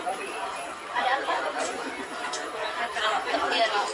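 Speech: a woman talking indistinctly, with chatter from other voices around her.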